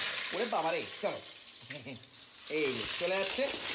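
Hot oil in a steel kadai sizzling and spitting as cut potatoes, green banana and taro are tipped in from a plastic colander onto a tempering of cumin, dried chilli and bay leaf. A voice sounds over it twice.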